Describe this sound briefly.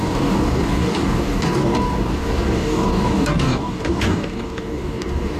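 Tannewitz GV-1 36-inch vertical bandsaw running free with no cut, its 5 HP three-phase motor and wheels giving a steady hum and whine.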